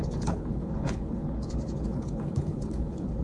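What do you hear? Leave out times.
Acrylic paint marker tip scratching and dabbing on card, with scattered short taps and clicks.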